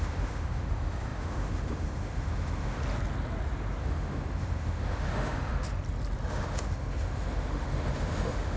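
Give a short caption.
Wind rushing and buffeting the phone's microphone, over small waves lapping at the edge of a calm, shallow bay. The rush swells briefly a few times.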